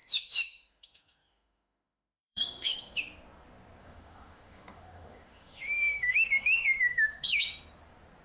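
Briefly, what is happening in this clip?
Orange-headed thrush singing.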